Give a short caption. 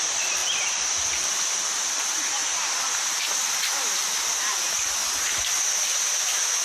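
Insects droning steadily at one high pitch, with a few scattered clicks and short chirps over a light hiss.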